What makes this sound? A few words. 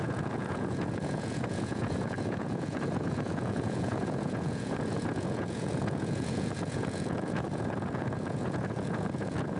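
vehicle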